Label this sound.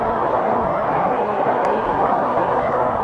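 noise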